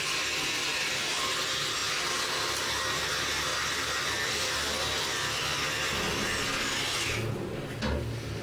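Electric toothbrush running while teeth are brushed, a steady buzzing hiss that stops a little before the end, followed by one sharp knock.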